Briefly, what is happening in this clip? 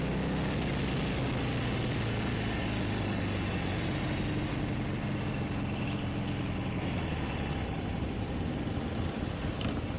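Motorcycle engine running while riding, its note rising and falling a few times as the bike speeds up and eases off, over steady road and wind noise.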